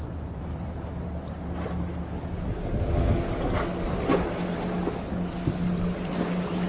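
Sea water washing and splashing against breakwater rocks, with wind on the microphone. A steady low hum comes in about three seconds in, and there are a few brief splashes soon after.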